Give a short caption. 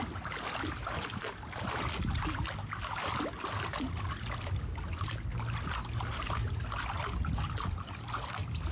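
Swimming-pool water sloshing and splashing as feet kick and stir it, with irregular small splashes and a low wind rumble on the microphone throughout.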